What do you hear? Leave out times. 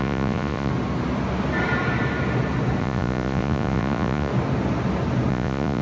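Honeycomb paperboard lamination line running: a steady machinery hum of motors and conveyor rollers. It swells now and then.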